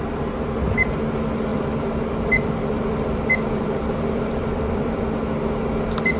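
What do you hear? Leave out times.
APC Symmetra LX UPS front display panel beeping as its menu buttons are pressed.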